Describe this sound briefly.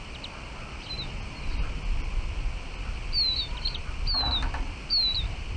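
Small songbird calling.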